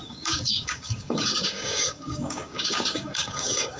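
Wet chewing and lip smacking of a mouthful of rice and meat, with irregular sharp clicks. Fingers scrape and tap against a steel plate while mixing rice by hand.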